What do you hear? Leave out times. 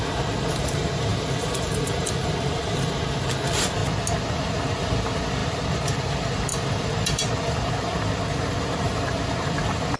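Dumpling soup boiling hard in a small saucepan on an induction hob: a steady bubbling noise with a few faint clicks and pops.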